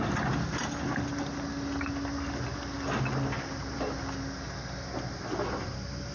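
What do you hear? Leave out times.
Kobelco tracked excavator's diesel engine running steadily under load while its crusher bucket digs into broken rock.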